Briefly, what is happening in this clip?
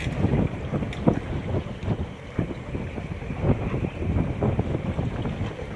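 Wind buffeting the microphone over the wash of open-sea water around a boat.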